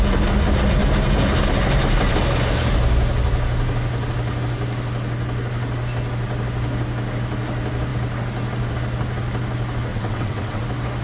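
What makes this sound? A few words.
washing machine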